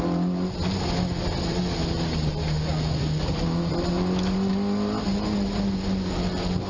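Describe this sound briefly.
Peugeot 205 GTI rally car's four-cylinder engine driven hard, heard from inside the cabin: its pitch repeatedly climbs and drops back with gear changes and lifting for corners.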